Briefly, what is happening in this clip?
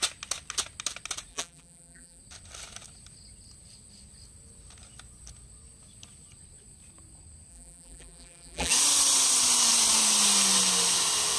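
Stainless-steel electric nut grinder with its blade spinning in the empty bowl.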